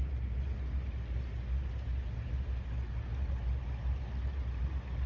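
Wind buffeting the microphone: a steady low rumble that flickers in strength, with a faint hiss above it.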